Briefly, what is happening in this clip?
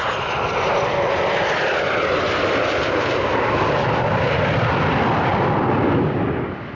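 Two F/A-18 Hornet fighters, each with twin General Electric F404 turbofans, heard in turn as they climb out after take-off. Each gives loud jet noise with sweeping whistle-like pitch shifts as it passes.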